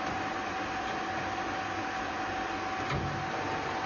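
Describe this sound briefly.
Automated thread-checking machine running with a steady hum and a constant tone, broken by scattered clicks and knocks of metal parts being handled.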